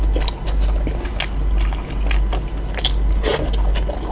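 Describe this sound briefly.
Close-up mouth sounds of a man biting and chewing meat-filled roti John, with many small sharp clicks of the bread and filling between the teeth, over a steady low hum.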